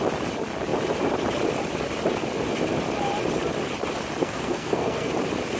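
Steady wind noise buffeting the microphone over the wash of water.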